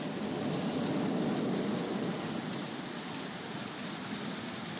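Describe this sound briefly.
Thunderstorm: steady rain falling, with thunder rumbling in several low swells.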